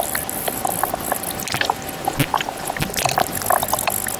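A few faint, irregular scratches of wet fine-grit sandpaper rubbed over the metal tip of a technical pen, smoothing its rough, scratchy nib.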